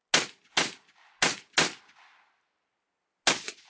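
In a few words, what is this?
rifle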